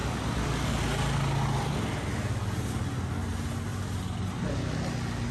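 A motor vehicle's engine running close by, a steady low hum that swells a little about one and a half seconds in.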